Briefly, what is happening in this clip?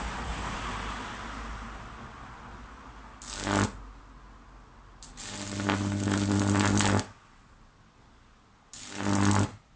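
High-voltage electric arc from a microwave-oven transformer, struck between a nail on a wooden pole and a grounded iron plate: three loud bursts of crackling mains buzz.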